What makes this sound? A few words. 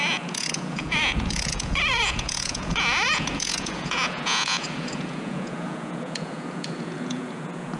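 ratchet wrench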